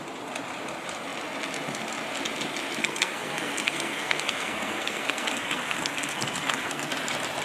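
Model steam locomotive and coaches running along the track, a steady whirring rattle with many small clicks of the wheels over the rail joints, growing louder as the train approaches.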